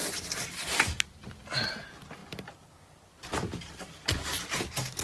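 Empty cardboard box being manoeuvred into a narrow cabinet opening: scattered scrapes, rustles and dull knocks of the cardboard bumping against the opening.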